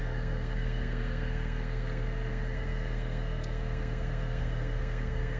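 Steady low electrical hum with a few faint steady tones above it, from a microwave oven transformer running off an audio amplifier.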